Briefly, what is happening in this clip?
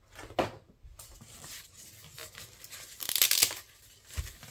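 Plastic packaging wrap rustling and crinkling as it is pulled off a speaker.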